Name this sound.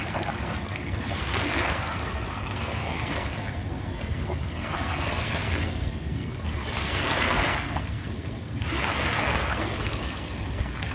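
lake waves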